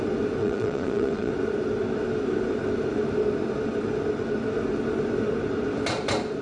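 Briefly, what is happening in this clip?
Steady rushing of a commercial wok station's gas burner and overhead extraction hood, with metal utensils clanking and scraping against a wok as noodles are stir-fried.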